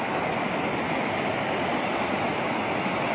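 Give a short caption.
Fast-flowing muddy floodwater rushing through a street, a steady, unbroken wash of noise.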